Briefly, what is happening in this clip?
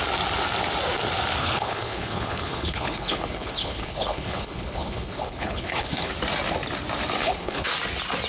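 Spice-coated chicken pieces deep-frying in hot oil in a kadai.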